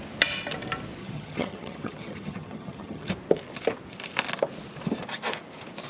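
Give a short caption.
A screwdriver prying and scraping at the rusty metal frame of an old roof vent fan, making a run of sharp metal clicks and clinks.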